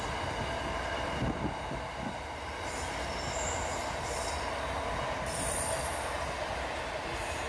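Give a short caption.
A long freight train of double-stacked container wagons rolling past: a steady rumble of wheels on the rails, with short high-pitched wheel squeals now and then.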